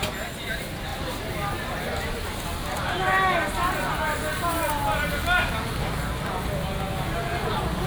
Ln., Guoqing Rd., Banqiao Dist. - Evening market
Evening market, Traffic sound, vendors peddling
Banqiao District, New Taipei City, Taiwan